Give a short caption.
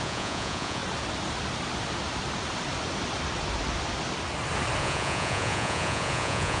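Rushing mountain creek water, a steady hiss with no clear rhythm.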